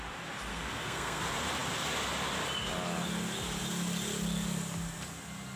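Motor vehicle passing by: a rush of engine and road noise that swells, peaks in the middle with a steady engine hum, and fades again near the end.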